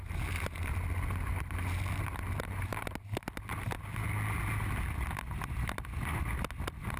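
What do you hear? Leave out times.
Honda Rincon 680 ATV's single-cylinder four-stroke engine running under varying throttle on a rough trail. A low rumble rises and falls, and frequent knocks and rattles come from the machine jolting over the ruts.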